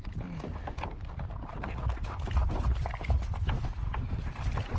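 A blackfin tuna thrashing on the kayak, its tail beating out a rapid, irregular run of knocks and slaps against the hull, over low wind rumble on the microphone.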